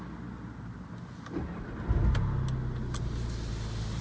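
Audi S3 saloon's turbocharged four-cylinder engine starting, heard from inside the cabin: a short crank about one and a half seconds in, then the engine catches with a loud burst at about two seconds and settles into a steady low idle. A few light clicks come around the start.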